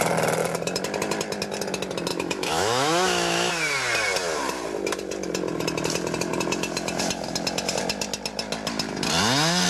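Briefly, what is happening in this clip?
Two-stroke chainsaw idling quietly.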